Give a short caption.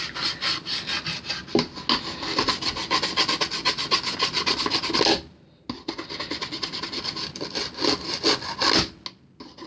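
A toothbrush scrubbing a plastic CD case in runs of quick back-and-forth strokes, with a few short pauses.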